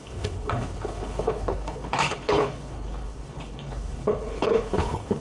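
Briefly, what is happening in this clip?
Plastic clicks and knocks of a JUKI HZL-EX7 sewing machine's detachable accessory table being unclipped and slid off the free arm and set down.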